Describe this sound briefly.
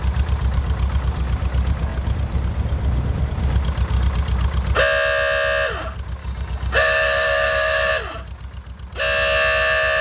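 Vehicle horn in the rear engine bay of an off-road VW Thing sounded in three blasts, honked as a locating signal. The first blast is short and the last two are longer, and each sags in pitch as it cuts off.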